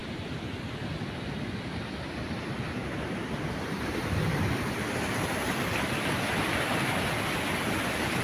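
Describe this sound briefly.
Water pouring over a curved concrete overflow weir and churning below it.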